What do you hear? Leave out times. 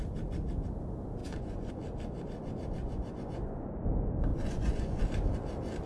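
Crayon scribbling hard across the rough surface of a large cylinder: quick, scratchy rubbing strokes in long runs.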